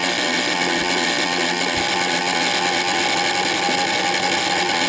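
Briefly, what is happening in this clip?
Relay sequencer running, its relays switched by a 555 timer clock: a steady harsh buzz.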